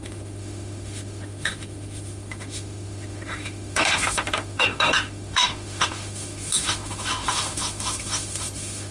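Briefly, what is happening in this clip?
Bernzomatic hand torch on a MAPP gas cylinder.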